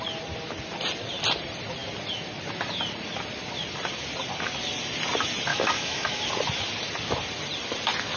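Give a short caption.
Rural hillside ambience: chickens clucking and small birds chirping over a steady high hiss.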